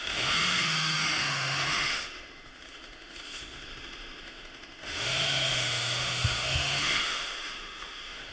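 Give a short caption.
Top-handle chainsaw cutting maple limbs: two short revs.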